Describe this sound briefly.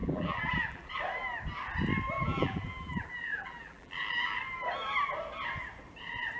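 Birds calling over and over, many short arched calls overlapping one another.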